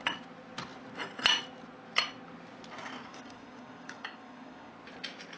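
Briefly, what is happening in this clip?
Small metal parts clinking and clicking as aluminium frame pieces, steel screws and bearing blocks are handled and fitted together by hand.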